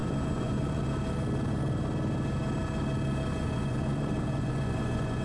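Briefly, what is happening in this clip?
A helicopter in flight, heard from on board: the engine and rotor run as a steady drone, with a strong low hum and several constant whining tones above it.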